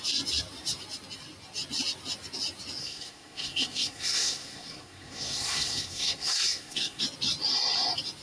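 Oil-painting brush strokes: a bristle brush dabbing and rubbing paint onto canvas in runs of short scratchy strokes, with a few longer swishes and one louder rub near the end.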